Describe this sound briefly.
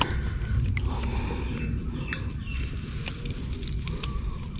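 Handling noise from a plastic fish-lip gripper holding a snapper with a lure in its mouth: a few separate sharp clicks over a steady low rumble.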